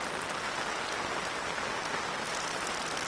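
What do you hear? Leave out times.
Very heavy rain pouring down, a dense, steady hiss of the downpour.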